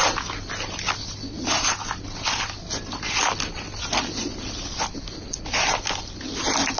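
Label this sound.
footsteps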